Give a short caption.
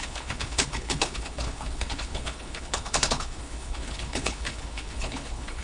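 Computer keyboard typing at a steady working pace, a run of irregular, faint keystroke clicks.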